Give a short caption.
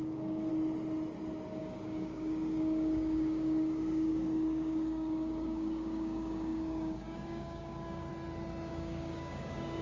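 Billy Goat Hurricane stand-on leaf blower running steadily at high speed, its engine and fan holding one constant tone.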